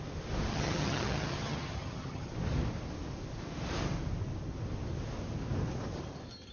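Heavy wash of water surging and splashing in several swells as a side-launched ship's hull drops sideways into the water and throws up a wave. It eases off about six and a half seconds in.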